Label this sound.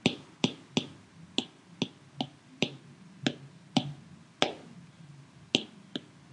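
keyboard clicks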